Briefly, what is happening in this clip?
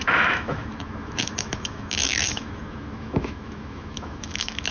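A toy capsule ball being unwrapped by hand: its thin plastic wrap crinkles and tears in irregular bursts, with sharp plastic clicks as the ball is pulled open.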